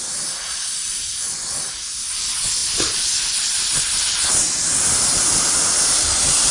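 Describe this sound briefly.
Gas torch flame hissing steadily while brazing a brass rod into a hole in a car's steel quarter-panel corner.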